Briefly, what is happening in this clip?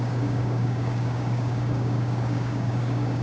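Motor of a Kenmore 800 Series top-load washing machine running with a steady hum.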